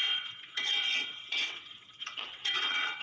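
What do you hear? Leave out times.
Spoon stirring a thick potato stew in a metal pot, knocking and scraping against the pot's sides in quick uneven strokes with short metallic rings.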